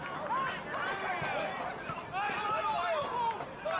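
Several voices shouting at once on and around a football pitch, players and spectators calling out during a goalmouth scramble, swelling to a louder burst about two and a half seconds in. A few dull knocks sound under the shouting.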